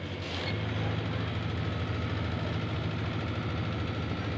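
Komatsu 405A motor grader's diesel engine running at a steady, even pitch as the machine works forward spreading aggregate: a constant low drone.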